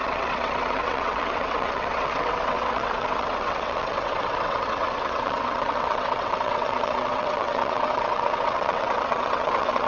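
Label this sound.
truck engine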